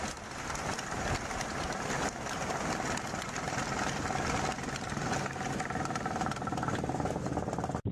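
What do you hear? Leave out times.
Engine of a tracked snowcat running under load as it ploughs through deep snow, over a steady rushing hiss.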